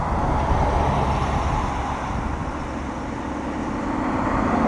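Cars passing on a residential street: engine and tyre noise that swells as one goes by about half a second in, then again, louder, as a second car passes close near the end.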